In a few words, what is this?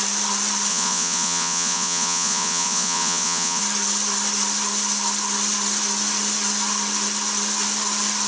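blender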